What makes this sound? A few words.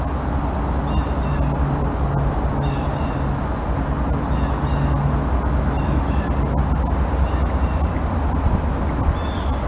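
insects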